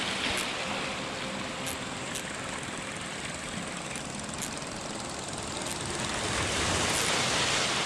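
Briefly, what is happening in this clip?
Small sea waves washing against a rocky shore.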